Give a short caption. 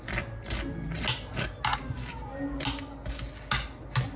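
Metal table knife clicking and scraping against a glass baking dish while spreading cream cheese frosting on cinnamon rolls.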